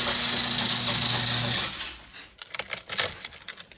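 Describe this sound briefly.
A motor-driven machine runs with a steady hum and rattle.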